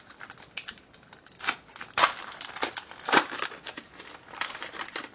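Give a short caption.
A foil trading-card pack wrapper crinkling and crackling as it is handled and torn open by hand. There are irregular rustles throughout.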